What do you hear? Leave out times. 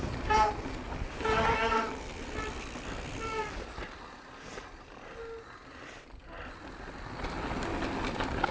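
Mountain bike ridden down a trail: tyres rolling and rattling over rough ground, with wind on the microphone.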